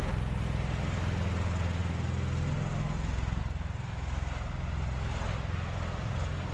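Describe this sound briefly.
MV-22 Osprey tiltrotor aircraft flying over the airfield: a loud, steady, low rumble of its proprotors and engines with a fast beat from the rotor blades.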